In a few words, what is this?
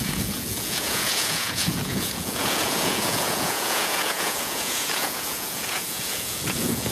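skiing wind noise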